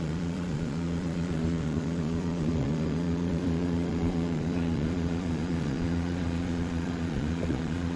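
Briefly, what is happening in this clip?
Wakeboard tow boat's engine running steadily at towing speed: a constant hum that holds one pitch throughout, over the hiss of the boat's wake.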